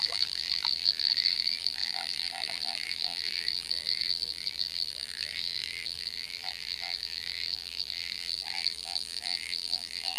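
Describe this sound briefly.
A tree frog calling.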